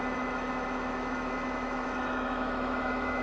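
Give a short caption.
AEG electric foot massager running steadily: a motor hum with a strong low tone and a higher whine.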